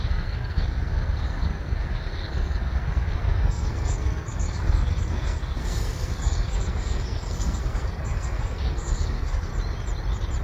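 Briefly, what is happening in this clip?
Outdoor ambience.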